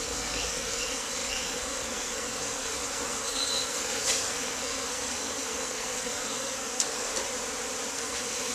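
Steady, dense buzzing of many honeybees flying around an opened hive. A few sharp clicks sound near the middle, and three short rising chirps come about half a second in.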